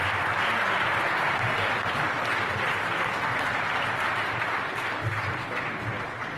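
Audience of diners applauding, the clapping slowly dying away and stopping near the end.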